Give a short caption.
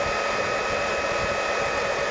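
Merax FE-50 magnetic base drill's motor running as its annular cutter bores through a 10 mm steel plate, with a steady hum, a high whine and a dense cutting noise.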